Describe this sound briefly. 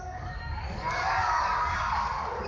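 Volleyball rally in a reverberant gymnasium: thumps of the ball being struck and players' shoes on the hardwood floor, with girls' voices calling and shouting.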